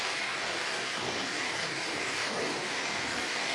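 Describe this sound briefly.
Steady drone of a light aircraft's engine and propeller heard inside the cockpit, with airflow noise and a faint steady whine, running at cruise power of about 5,000 rpm.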